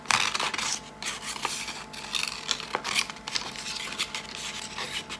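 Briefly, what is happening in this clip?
Scissors cutting through a sheet of construction paper in a run of short, irregular snips.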